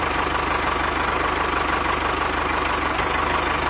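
Diesel tractor engine idling steadily with an even, rapid low chugging.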